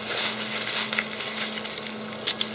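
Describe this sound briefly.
Bubble wrap crinkling and crackling as it is pulled off steel rods by hand, with a steady low hum underneath.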